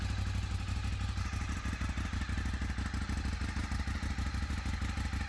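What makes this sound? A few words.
motorcycle engine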